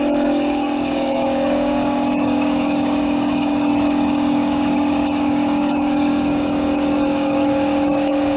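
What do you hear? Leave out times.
A steady machine hum with a clear pitch, running evenly without change, typical of an electric motor or appliance running in the shop.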